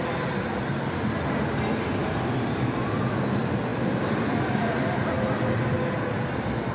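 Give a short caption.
Steady rumble of an elevated ride car rolling along its track, running evenly throughout, under the general din of an indoor arcade.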